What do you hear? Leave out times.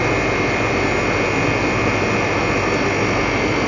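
LCD freezer machine running with a steady hum and a constant high whine as it keeps its cooling plate deeply chilled.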